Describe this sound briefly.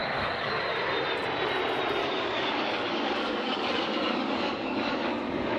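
Kawasaki C-1 twin-engine jet transport flying past, its turbofans giving a loud steady roar.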